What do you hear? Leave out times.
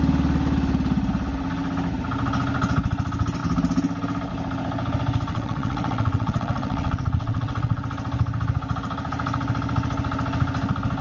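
Engine of a motorized outrigger boat (banca) running steadily under way.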